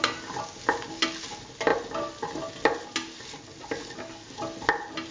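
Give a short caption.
Chopped potato, carrot and onion pieces sizzling as they are sautéed in a metal pan.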